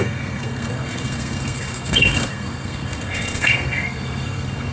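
Caged ruby-throated bulbul (kutilang emas) giving a few short, sharp chirps: the loudest a little under halfway through, another about a second and a half later.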